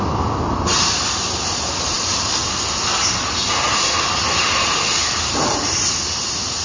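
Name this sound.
hiss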